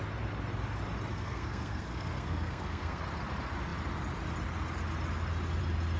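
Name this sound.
car engine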